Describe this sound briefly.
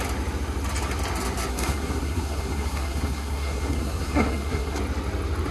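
Excavator's diesel engine running with a steady low drone, with squeaks and creaks and a few sharp metal clunks from the working machine.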